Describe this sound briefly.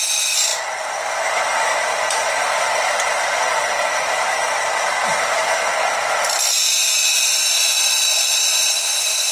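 Electric motor of a homemade belt-driven tool grinder running steadily.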